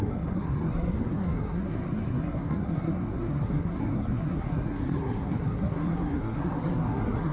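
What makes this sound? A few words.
car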